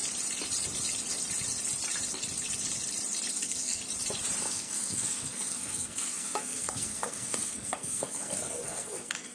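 Wet ground onion, ginger and garlic paste sizzling in hot oil in an aluminium kadai as it is sautéed to cook off its raw smell, with the spatula scraping and clicking against the pan during the second half. The sizzle drops off sharply just before the end.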